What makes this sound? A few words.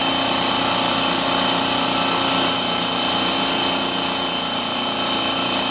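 air compressor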